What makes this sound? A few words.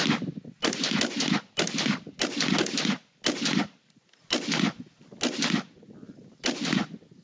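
rifle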